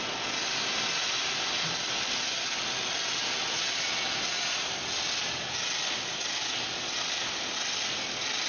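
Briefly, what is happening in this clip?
Robotic MIG welding arc running on an alloy frame.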